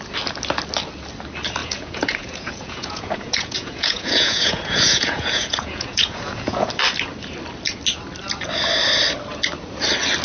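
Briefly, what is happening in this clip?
A person eating with his hand: chewing and crunching with wet mouth smacks and many sharp clicks, on and off throughout.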